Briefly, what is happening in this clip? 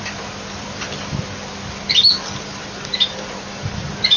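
Munias chirping.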